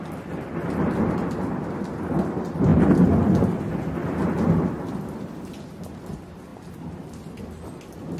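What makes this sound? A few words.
thunderstorm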